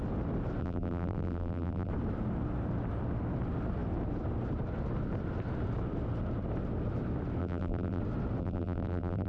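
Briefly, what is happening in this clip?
Steady ride noise from a Honda VFR1200X V4 sport-tourer at highway speed: a continuous rush of wind and road noise with the engine running underneath.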